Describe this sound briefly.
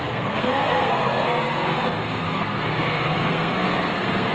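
Several demolition derby cars' engines running and revving at once, their pitches rising and falling in overlapping glides over a steady mass of engine and exhaust noise.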